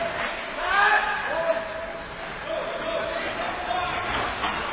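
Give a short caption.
Ice hockey play echoing in a large indoor rink: players calling and shouting to each other, with scattered sharp knocks and thuds of sticks and the puck against the boards.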